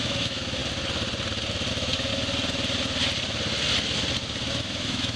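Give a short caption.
ATV engine running at a fairly steady speed during a trail ride, heard from a goggle camera on the rider. Its note shifts a little up and down under a constant, dense noise of wind and terrain.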